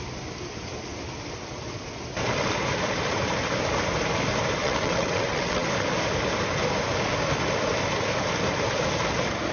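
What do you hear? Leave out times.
Small waterfall pouring into a rock pool: a steady rush of falling and splashing water.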